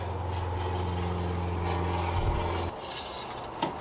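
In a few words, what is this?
mechanical hum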